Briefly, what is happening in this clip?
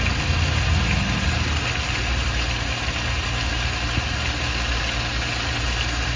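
Chicken drumsticks sizzling steadily in oil in a nonstick pan, over a steady low hum.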